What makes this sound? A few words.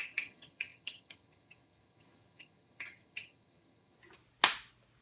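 clicks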